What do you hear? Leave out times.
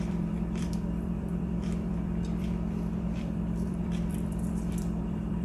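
Person eating a bean taquito: soft chewing and scattered faint clicks of a fork on a plate, over a steady low hum.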